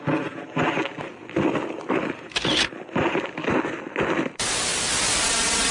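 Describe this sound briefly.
A run of irregular thuds.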